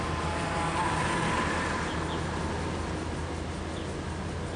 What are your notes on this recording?
Railway level crossing, Traffic Sound, Train traveling through, Zoom H2n MS+XY